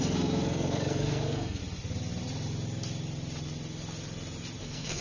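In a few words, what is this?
vehicle engine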